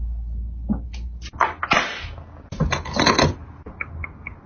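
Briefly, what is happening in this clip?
Close-miked eating of grilled fish: chewing, biting and lip smacks, with sharp clicks and knocks scattered throughout.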